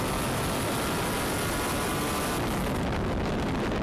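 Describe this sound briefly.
1992 Ford Ranger with a straight-piped exhaust revving hard, its pitch dipping and climbing several times.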